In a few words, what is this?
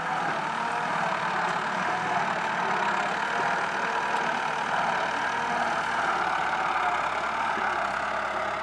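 loader engine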